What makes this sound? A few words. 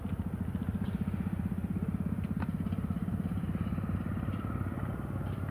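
engine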